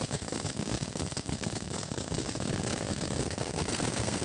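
Diwali firecrackers going off together in a dense, rapid, continuous crackle of pops, over the steady hiss of fountain crackers spraying sparks.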